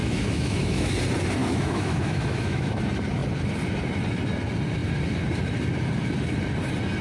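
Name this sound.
freight train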